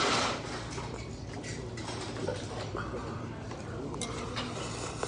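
Chopsticks and a soup spoon clicking and scraping against a soup bowl while eating noodle soup, with a few sharp clicks.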